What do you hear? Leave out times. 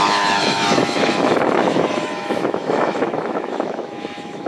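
Propeller engine of a model tow plane running at low power.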